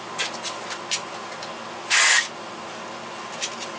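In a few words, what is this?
impact driver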